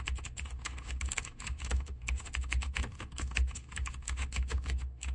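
Keyboard typing clicks as a search query is typed out: quick, irregular taps, several a second, with brief pauses about one and a half and four and a half seconds in.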